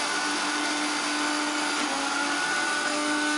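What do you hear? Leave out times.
Electric kitchen mixer grinder running at speed, grinding spinach chutney in its steel jar, a steady motor whine whose pitch wavers slightly under the load.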